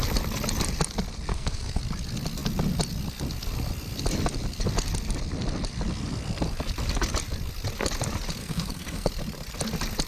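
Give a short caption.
Mountain bike riding fast down a dirt singletrack, heard from a camera on the bike or rider: a steady low rumble of wind and tyres on the dirt, with the frame and components rattling and knocking over the bumps throughout.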